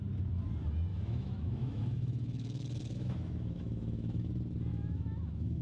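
Demolition-derby compact cars' engines running together in a steady low drone, with a short rush of hissing, scraping noise about two and a half seconds in.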